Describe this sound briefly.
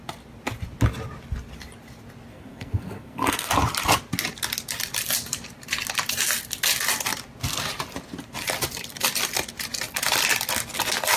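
A foil trading-card pack wrapper being torn open and crinkled.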